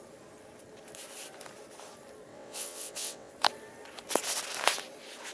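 Handling noise from a handheld phone: a run of short hissing rustles and a few sharp clicks, loudest about four seconds in.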